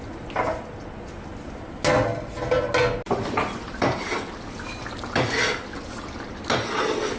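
Metal cookware and utensils clattering around a wok of curry on a gas hob: a loud clank a little under two seconds in, then a run of lighter clinks and knocks.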